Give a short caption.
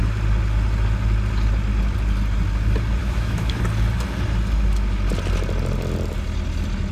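Land Rover 90 heard from inside its cabin, driving slowly along a rutted muddy track: a low engine drone that rises and falls in pitch as the throttle changes, with scattered knocks and rattles from the body over the ruts.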